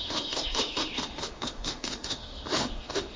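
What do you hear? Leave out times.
Small metal trowel scraping and tapping sand against miniature bricks in a run of quick clicks, with birds chirping and trilling in the background.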